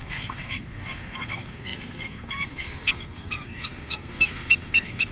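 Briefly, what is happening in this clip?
Black-winged stilts calling.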